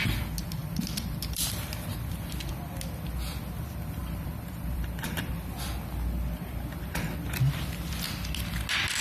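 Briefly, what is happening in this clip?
Light clicks and short metallic rasps of a precision screwdriver being handled and fitted with its shaft.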